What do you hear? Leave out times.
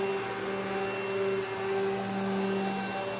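Wood router running on a router sled while flattening a slab, with the shop's dust collection drawing air through the router's intake.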